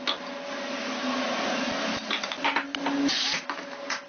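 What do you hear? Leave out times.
Kitchen handling sounds as cake ingredients go into a plastic mixing bowl.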